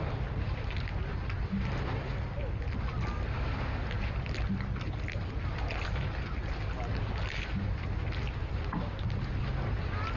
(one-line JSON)
{"title": "Oslo, Bygdoy, Jetty", "date": "2011-06-04 17:33:00", "description": "Norway, Oslo, Jetty, boat, water, binaural", "latitude": "59.90", "longitude": "10.70", "altitude": "3", "timezone": "Europe/Oslo"}